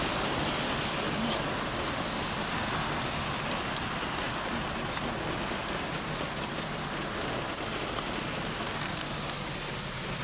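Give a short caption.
Heavy rain pouring in a storm: a dense, steady hiss with no breaks.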